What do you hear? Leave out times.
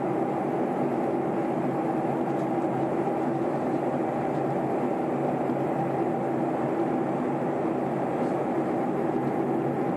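Steady cabin noise inside a Boeing 737-800 during its descent: the even drone of its CFM56-7B jet engines and the air rushing past the fuselage, with no change in pitch or level.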